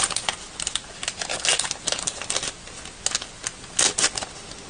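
Small plastic zip-top bags crinkling as they are handled, in a handful of short, scattered crackles, the loudest at the start, about one and a half seconds in and about four seconds in.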